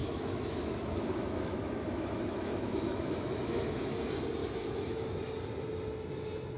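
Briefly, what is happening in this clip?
Boeing 777-300ER's twin GE90 turbofans on approach thrust, passing low overhead.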